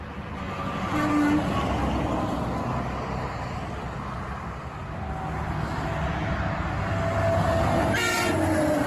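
Trucks passing on a highway with steady engine and tyre noise. A Peterbilt 389's Hadley air horn gives a short blast about one and a half seconds in, and a Terex Advance cement mixer truck sounds a louder, fuller air-horn blast near the end as it passes.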